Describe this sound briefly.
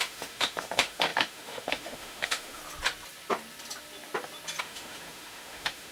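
Wooden parts of a folding dowel-jointed box knocking and clicking against each other and the bench as they are folded together and handled.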